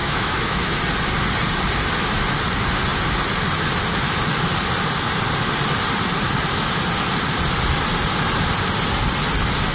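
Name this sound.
weir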